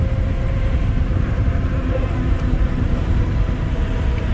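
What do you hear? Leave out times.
Wind rushing over the microphone of a riding cyclist's camera, a steady low rumble, with a faint steady hum underneath.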